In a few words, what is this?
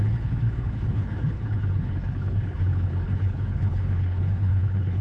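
outboard motor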